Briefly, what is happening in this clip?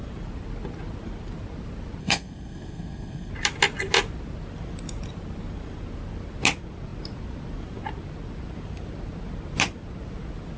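Plastic LEGO pieces snapping together.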